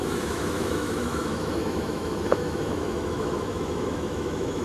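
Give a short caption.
Electric train at the platform giving a steady low rumble.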